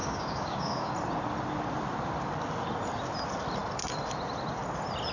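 Lakeside outdoor ambience at dawn: a steady background rush with small birds chirping now and then. A sharp double click comes about three and a half seconds in.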